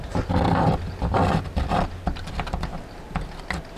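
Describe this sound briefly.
Pencil scratching across plywood siding in repeated short strokes, drawn round on a wire compass pivoting on a screw to scribe a 9 1/4 inch circle for a vent hole. A steady low rumble runs underneath.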